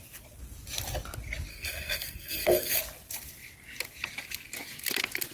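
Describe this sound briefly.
Scattered sharp clicks and light sloshing and splashing of shallow pond water as a person wades and handles a fishing net in it.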